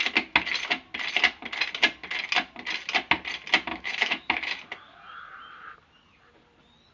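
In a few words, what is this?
ratchet wrench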